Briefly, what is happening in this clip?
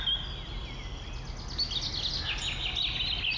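Songbirds singing in bursts of quick twittering phrases separated by short pauses, over a faint low rumble.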